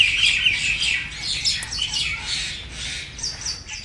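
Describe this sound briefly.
A flock of birds squawking and chirping in a busy, continuous chatter of rapid calls, swelling louder in several stretches.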